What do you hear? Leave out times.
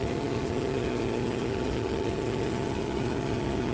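Motorcycle engine revved repeatedly, its pitch sweeping up and falling back several times.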